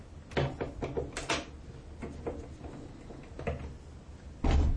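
Scattered small clicks and taps of a screwdriver being picked up and turned on the screws of a plastic wall-switch faceplate, with a louder thump near the end.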